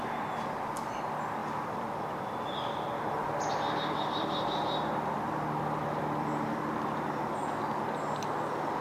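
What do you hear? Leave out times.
Steady hum of distant road traffic.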